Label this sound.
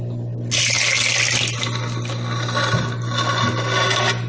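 water tap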